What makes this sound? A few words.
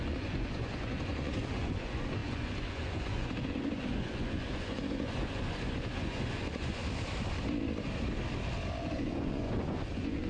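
dirt bike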